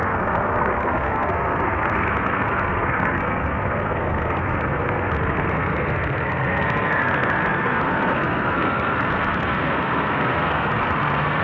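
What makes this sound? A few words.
jet airliner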